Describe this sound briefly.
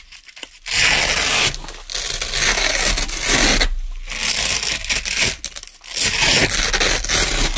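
Hook-and-loop (Velcro) circle patches being peeled off a hook-and-loop board one after another.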